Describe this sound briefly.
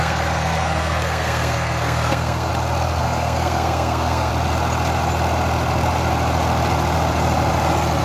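Swaraj 960 FE tractor's diesel engine running steadily under load, driving a rotary tiller through dry soil.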